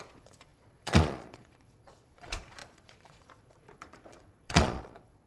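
A wooden door being handled: light clicks of the latch and handle, and two heavy thuds, about a second in and about four and a half seconds in, with a softer knock between them.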